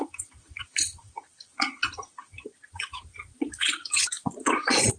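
Chewing with scattered wet mouth clicks and smacks from people eating chicken sisig and chop suey. There is a sharper smack about a second in and a busier run of chewing sounds near the end.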